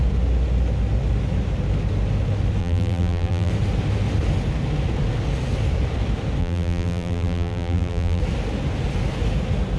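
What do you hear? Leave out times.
Inside a car driving in rain: steady engine rumble and hiss of tyres on the wet road, with rain on the car.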